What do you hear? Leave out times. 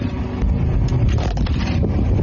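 Car tyre rolling slowly over gritty asphalt with a loud low rumble, crushing small plastic objects with scattered sharp cracks and snaps.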